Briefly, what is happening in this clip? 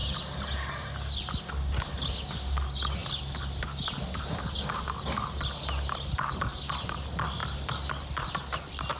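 A Thoroughbred's hooves clip-clopping on asphalt at a walk: a steady rhythm of sharp hoofbeats as it is led.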